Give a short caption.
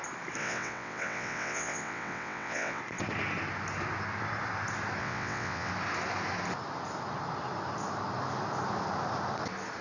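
Outdoor yard ambience.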